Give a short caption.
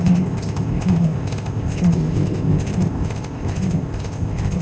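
Stanko 7A420 vertical slotting machine running with its table under power feed at a raised feed rate.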